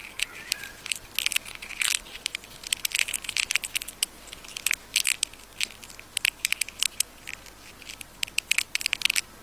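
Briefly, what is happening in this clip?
Close-miked ear-cleaning sounds: irregular soft crackles, clicks and scratches at the opening of the ear canal as it is worked with a tool.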